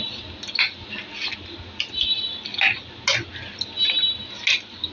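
Metal spoon clinking against the side of a glass bowl while stirring sago pearls and fruit in milk. About seven irregular clinks, each with a short, bright ring.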